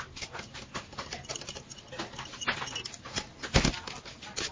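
Light, irregular clicks and taps of small metal parts as a Toyota 2E carburetor is being taken apart by hand, with one louder knock near the end.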